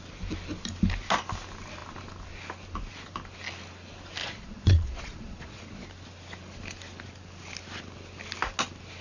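Close-up rubbing and handling noise from a cat rubbing against the camera, with scattered clicks and knocks and one loud thump about five seconds in.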